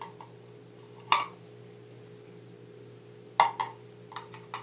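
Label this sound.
clicks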